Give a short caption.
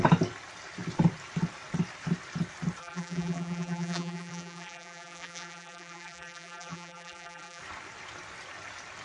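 A pot of pork and chicken adobo simmering, a steady bubbling hiss.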